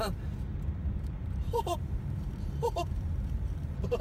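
Steady low rumble of a car driving, heard inside the cabin: engine and tyres on a snow-covered road. A few short laughs from the driver break in near the start and twice around the middle.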